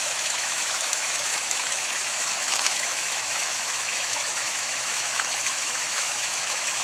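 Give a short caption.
Small garden waterfall spilling over stacked stone ledges into a pond, with a bubbling fountain stone: a steady splashing trickle of water.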